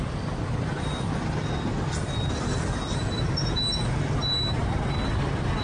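Steady rumble of a motorbike riding in city street traffic, with a brief sharp noise about two seconds in.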